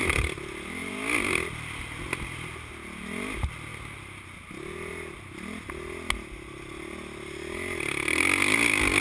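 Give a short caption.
Honda TRX450R quad's single-cylinder four-stroke engine under hard riding. The revs climb and fall over and over as the throttle is opened and shut, with brief drops between pulls. Short knocks and clatter from the machine come in over the bumps.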